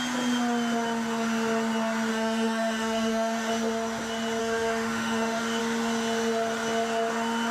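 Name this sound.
electric sander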